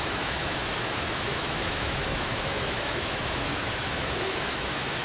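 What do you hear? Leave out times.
Rain falling steadily, an even hiss with no thunder.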